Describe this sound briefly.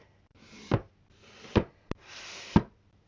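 Books being slid along and tapped down onto a wooden shelf.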